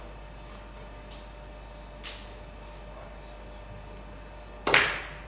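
A single sharp click of a pool shot about four and a half seconds in: the cue tip striking the cue ball, with a brief ring-off, over a faint steady room hum.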